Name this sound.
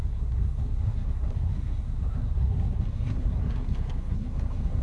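outboard motor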